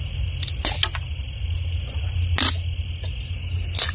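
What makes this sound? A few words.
campfire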